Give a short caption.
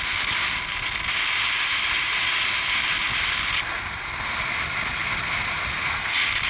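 Wind rushing over the microphone and road noise from a moving motorbike taxi.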